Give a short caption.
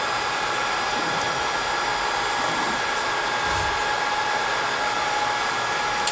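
ZC-C2 BGA rework station's cooling blowers running steadily.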